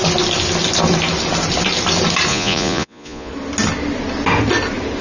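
Hot oil sizzling in a cast-iron kadai as fried chicken pieces are lifted out with a slotted spoon, with a light metal click. About three seconds in the sound cuts off, followed by a few clicks and knocks of a steel pressure cooker being handled.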